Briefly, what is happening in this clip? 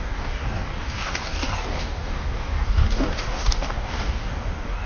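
A small bass being reeled in on a spinning rod and lifted from the creek: scattered light splashes and clicks, over a steady low rumble.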